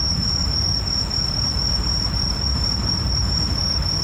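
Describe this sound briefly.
Night insects chirring in a continuous, steady high-pitched trill, over a low steady background rumble.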